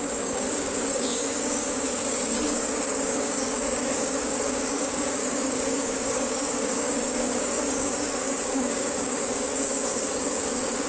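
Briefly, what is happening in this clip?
A colony of honeybees humming over the exposed top bars of an opened hive: a steady, even drone.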